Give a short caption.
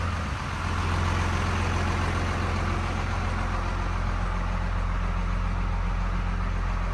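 Cummins 5.9-litre diesel of a 1999 Ford F800 idling steadily.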